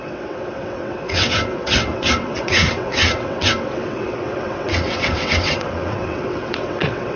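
Wire brush scrubbing slag off a fresh weld on steel rebar: about seven quick strokes in the first few seconds, then a faster flurry of strokes about five seconds in.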